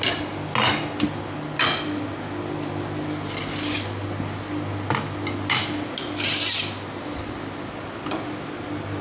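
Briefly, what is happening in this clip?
Carbon sections of a Shimano 5H telescopic hand fishing pole being pulled apart and laid down on a wooden table: irregular clicks, knocks and light clatter, some in quick clusters. A steady low hum runs underneath.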